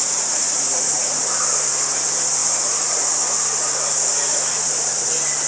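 A steady, loud, high-pitched chorus of insects, with a faint low steady hum underneath.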